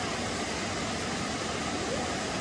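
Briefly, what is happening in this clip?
Steady rush of a waterfall, water cascading over a smooth rock slab and churning into a pool.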